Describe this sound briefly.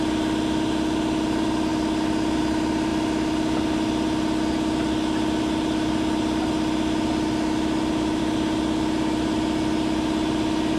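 Power drill running at a steady speed, a constant loud hum that holds one pitch throughout, as the bit works at drilling out a broken cobalt drill bit stuck in a bolt.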